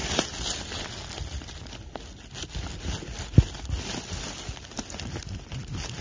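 Dry fallen leaves and twigs crackling and rustling as a hand works around a mushroom on the forest floor, with scattered small snaps and one dull thump a little past the middle.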